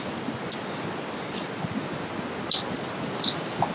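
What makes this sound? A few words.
adhesive backing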